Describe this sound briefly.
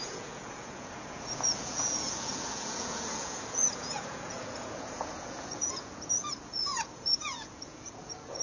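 Small dog leashed to a pole whimpering and whining in clusters of short, high-pitched cries, many falling in pitch, the distress of a dog left tied up while its owner is out of sight.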